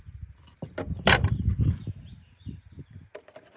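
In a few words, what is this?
plastic bottle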